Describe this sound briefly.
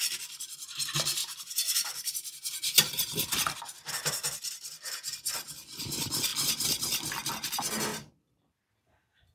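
Stainless steel wire balloon whisk scraping rapidly around a glass mixing bowl, beating prebiotic fiber into a little half and half.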